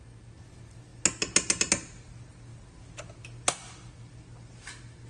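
A metal spoon clinking against a cooking pot: a quick run of about six taps a little over a second in, then a few single clinks.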